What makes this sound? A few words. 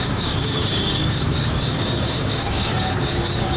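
rolling pin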